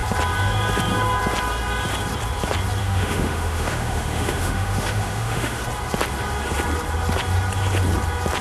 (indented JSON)
{
  "title": "st. gallen, turkish soccer fans celebrating",
  "description": "after soccer game, won 3:2 against czechoslovakia. turkish fans celebrating at about 11 p. m., cruising etc. recorded while walking in the street, june 15, 2008. - project: \"hasenbrot - a private sound diary\"",
  "latitude": "47.43",
  "longitude": "9.38",
  "altitude": "665",
  "timezone": "GMT+1"
}